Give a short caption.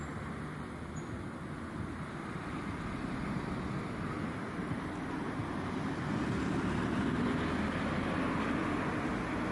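Steady road traffic: a continuous hum of passing cars that slowly grows louder.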